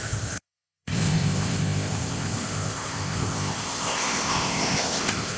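Steady low motor hum, like a vehicle engine running, under a broad background hiss. The sound cuts out completely for about half a second about half a second in, and the hiss grows louder in the second half.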